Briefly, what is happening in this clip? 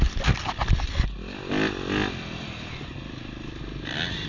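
Yamaha dirt bike engine revving hard and shifting through the gears at race pace, its pitch climbing and dropping again and again.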